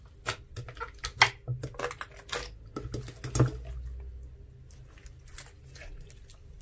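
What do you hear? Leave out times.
Glossy black slime squeezed and pressed by hand in a glass dish, giving irregular wet clicks and pops.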